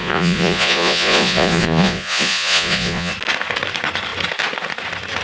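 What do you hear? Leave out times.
Egg-soaked bread frying faintly in a nonstick pan with a light crackle, while a silicone spatula presses and scrapes it against the pan.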